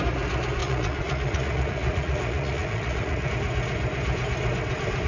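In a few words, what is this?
tractor engine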